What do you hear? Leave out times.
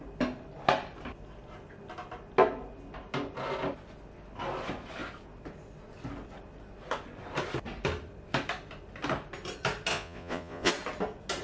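Kitchen utensils and a plastic knife-tray organizer being set into a kitchen drawer.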